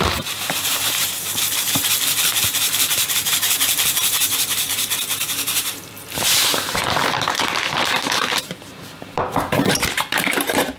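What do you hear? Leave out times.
Rustling and crinkling of a plastic packet being torn open and handled.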